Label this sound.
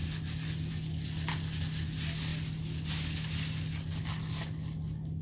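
gloves rustling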